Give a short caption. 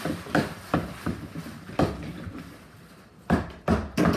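A metal spoon stirring slime in a plastic bowl, knocking several times against the bowl. The knocks are short and sharp.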